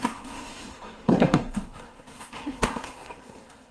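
Cardboard case of shrink-wrapped trading-card boxes being opened and unpacked. There are cardboard scrapes and thumps, the loudest about one and a half seconds in, and a sharp knock just before three seconds.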